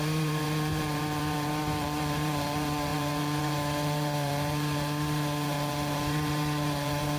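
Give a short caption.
Chainsaw on an Alaskan chainsaw mill running steadily under load as it rips a large log lengthwise.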